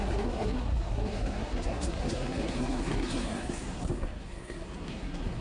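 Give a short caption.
Diesel freight train rolling past at close range.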